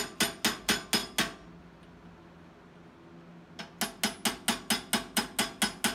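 Hand hammer rapidly striking a small punch held on hot Damascus steel in a vise, punching in the nostrils: quick ringing metal strikes about four a second. They pause for about two and a half seconds midway, then resume at the same pace.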